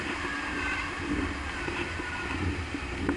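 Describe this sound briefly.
Steady wind rushing over the action-camera microphone during a tandem paraglider launch and flight, a heavy low buffeting rumble with a faint wavering whistle above it.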